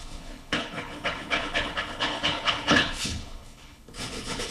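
Pencil scratching along the wall as a line is traced, in a run of quick strokes that pauses a little after three seconds and starts again about a second later.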